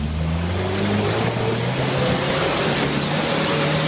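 Toyota Land Cruiser LJ's four-cylinder diesel engine held at high revs under load as the 4x4 climbs a steep muddy gully close by, with a loud rushing noise over it.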